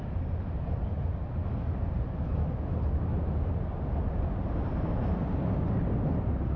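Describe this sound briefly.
City street traffic heard from a moving bicycle: a steady mix of passing cars' engines and tyre noise with wind rumble on the microphone.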